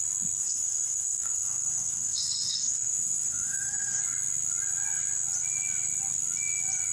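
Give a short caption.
Steady high-pitched chirring drone of insects, cricket-like.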